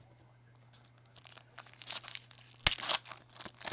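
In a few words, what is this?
card pack wrapper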